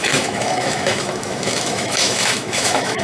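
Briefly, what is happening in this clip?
Cellophane shrink-wrap being torn and peeled off a sealed baseball card hobby box: faint crinkling and tearing in a few short, sharp bursts.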